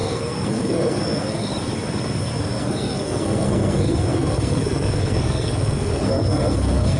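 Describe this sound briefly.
Outdoor field ambience.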